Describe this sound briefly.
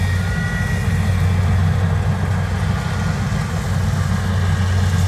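Kubota DC70 Plus rice combine harvester's diesel engine running steadily under load while it cuts rice, a low, even hum with faint higher machinery whine on top.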